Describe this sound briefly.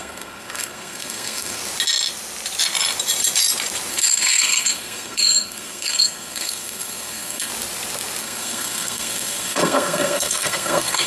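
Small metal spatula scraping and tapping in clusters around the edge of a crepe in a miniature cast-iron skillet, loosening and lifting it, over a faint sizzle of the batter cooking.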